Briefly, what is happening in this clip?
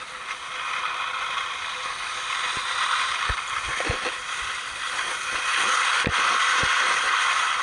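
Snow hissing and scraping under a rider sliding down a ski run, swelling and fading with each turn.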